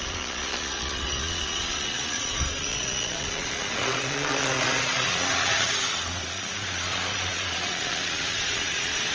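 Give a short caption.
Ryobi 1600 PSI electric pressure washer running, its motor and pump humming steadily while the water jet sprays against a car's body panels.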